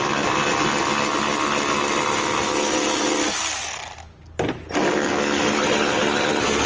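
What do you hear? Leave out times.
Right-angle power ratchet with a 10 mm socket running, backing out bolts from the underside of the rear bumper fascia. It runs in two spells.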